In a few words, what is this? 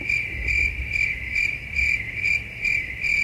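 cricket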